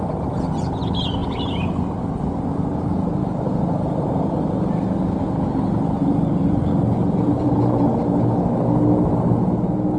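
Diesel locomotive engine running with a steady low drone that grows slightly louder later on. A bird chirps briefly about a second in.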